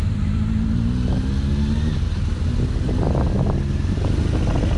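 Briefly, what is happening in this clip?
BMW R1200GS boxer-twin motorcycle engine running on the move, with wind buffeting the helmet-mounted microphone.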